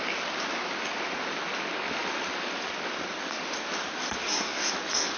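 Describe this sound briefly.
Water spray from a garden hose spattering on a wooden fence and plastic buckets: a steady hiss of falling water.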